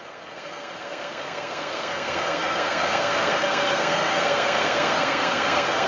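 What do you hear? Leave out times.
Steady rumbling noise of water boiling hard in a tank around a submerged SunCell reactor during its run, with a faint steady hum.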